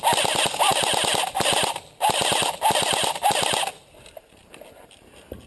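Airsoft electric rifle firing full-auto in several rapid bursts of about a dozen shots a second, with short breaks between them, stopping about three and a half seconds in.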